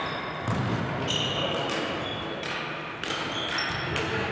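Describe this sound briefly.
Badminton play on several courts: sharp clicks of rackets striking shuttlecocks and short high squeaks of shoes on the wooden floor, with voices in the background.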